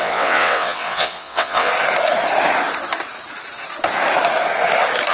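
Skateboard wheels rolling on a concrete ramp, a steady gritty roar, broken by about four sharp clacks of the board.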